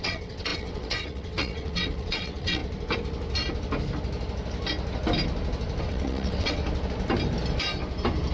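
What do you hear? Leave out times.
Work on a punctured truck tyre.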